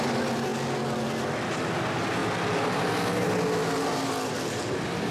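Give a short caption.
Several IMCA stock cars racing, their V8 engines revving up and down through the turns, with several engine notes overlapping.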